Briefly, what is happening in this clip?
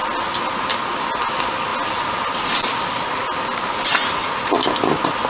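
Plastic squeeze bottle of fluid acrylic paint sputtering as paint and air are squeezed out onto a gel plate: several short hissing spurts.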